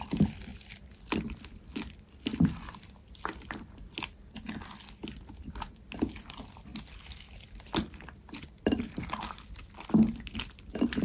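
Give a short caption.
Hands kneading and squeezing a slime smoothie (several slimes mixed together): irregular wet squelches, pops and crackles, a few of them louder.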